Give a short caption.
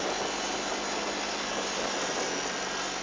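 A motor vehicle's engine running steadily at low speed: a constant hum under a loud, even rushing noise.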